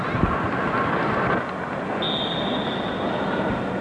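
Steady crowd noise from spectators in an indoor volleyball arena, a continuous wash of chatter, with a steady high-pitched tone coming in about halfway through.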